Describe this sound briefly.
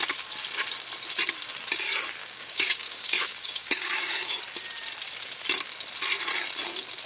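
Longganisa sausages sizzling in a steel wok as they fry in their own rendered fat.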